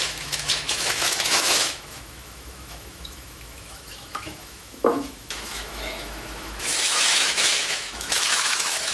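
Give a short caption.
Household noises of getting up and making coffee.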